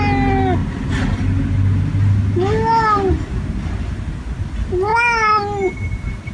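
Orange tabby cat meowing three times in short 'talking' meows, each rising and then falling in pitch, about two and a half seconds apart.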